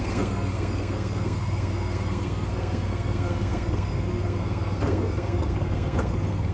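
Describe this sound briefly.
Zero-turn mower's engine being started.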